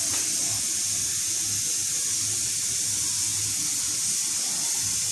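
A steady high hiss with no distinct events.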